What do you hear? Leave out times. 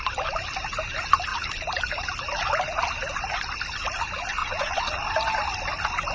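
A small stream trickling and babbling steadily.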